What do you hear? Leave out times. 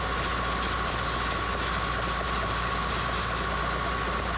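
John Deere 650H crawler dozer's diesel engine running steadily.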